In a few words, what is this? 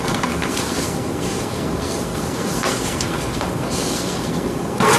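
knock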